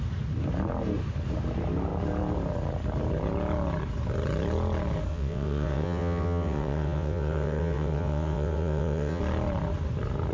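Engine revved up and down over and over, about once a second, then held at a higher, wavering pitch for a few seconds past the middle: a car stuck in a mud hole being driven while it is pushed.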